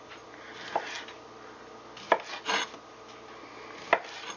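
Kitchen knife slicing through smoked kielbasa, the blade knocking on a wooden butcher-block cutting board four times, each cut ending in a sharp knock.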